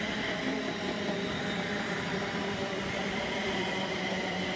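London Northwestern Railway Class 350 electric multiple unit passing close by: a steady rumble of wheels on rail, with several steady tones of motor whine over it.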